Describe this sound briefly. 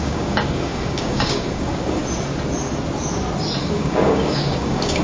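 Scattered sharp clicks as the Revlon One Step hair dryer brush is handled and its switch worked, with no motor starting: the unit will not power on. Short, faint, high chirps recur over a low steady hum.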